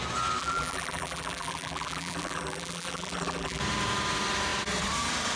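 Front-loader garbage truck's diesel engine running as it manoeuvres close up, with a short hiss of air about three seconds in.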